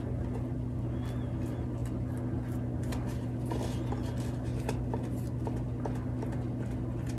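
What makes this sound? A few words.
paintbrush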